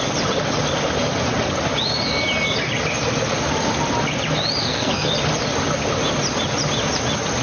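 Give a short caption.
Tomato-and-cumin masala sizzling steadily in oil in a nonstick frying pan.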